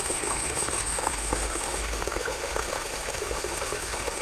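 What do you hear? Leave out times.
Steady rushing noise like running water.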